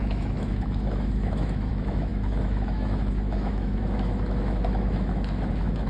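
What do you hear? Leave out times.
Hard footfalls clattering on a tarmac road: the boots of a marching column of Foot Guards, with horses' hooves.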